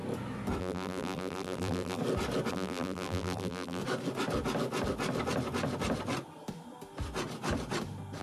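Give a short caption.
Hand saw cutting through a thin wooden strip in quick back-and-forth strokes.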